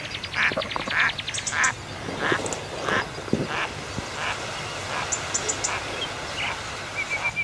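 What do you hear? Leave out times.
Birds calling and singing around a marsh pond: trills and quick runs of short, high chirps come one after another.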